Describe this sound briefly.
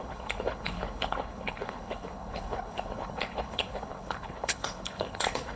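A person biting and chewing a piece of cow leg meat close to a clip-on microphone: irregular wet clicks and crunches.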